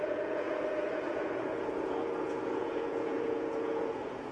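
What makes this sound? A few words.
steam whistle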